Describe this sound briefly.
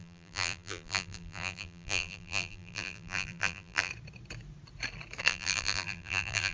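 3D-printed plastic ring with nested inner rings being turned in the hand: irregular plastic-on-plastic clicks and scraping, with a faint squeak in the rubbing, over a steady low hum.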